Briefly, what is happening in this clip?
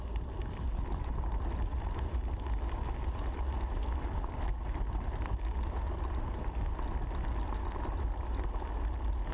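Wind buffeting the microphone of a camera on a moving bicycle, a heavy steady rumble, with the tyres crunching and the bike rattling on a gravel road in many small ticks.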